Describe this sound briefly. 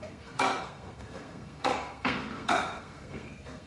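Metal leg curl attachment on a weight bench, loaded with a weight plate, clanking with each rep of single-leg lying leg curls. The knocks are sharp and ring briefly.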